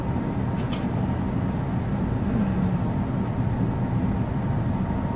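Tour bus running and rolling slowly, heard from inside the cabin: a steady engine and road rumble, with a thin steady whine above it. A short sharp click sounds about half a second in.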